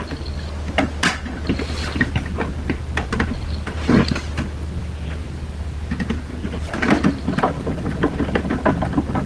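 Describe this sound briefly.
Small metal clicks and knocks as a steel amplifier chassis and its perforated back panel are handled and fitted together.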